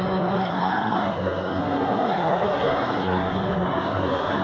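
Army helicopter flying overhead, its rotor and engine making a steady, loud drone.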